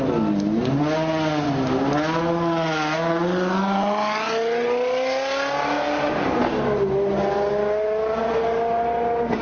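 Sports car engine pulling away: a few throttle blips, then it accelerates hard with rising revs, shifts up about six and a half seconds in and climbs again in the next gear.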